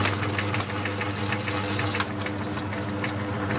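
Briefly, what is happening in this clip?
Metal lathe running steadily with its chuck spinning, while a hole is machined through clamped connecting-rod brasses.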